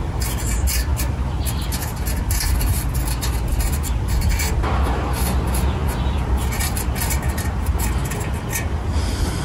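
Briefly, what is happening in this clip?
A fingertip rubbing and smoothing JB Weld epoxy along the welded edge of a transmission pan: soft, scratchy rubbing strokes coming on and off, over a low steady hum.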